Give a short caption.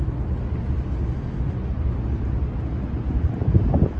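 Steady low engine drone.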